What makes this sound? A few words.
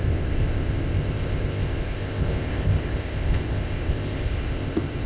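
truck engine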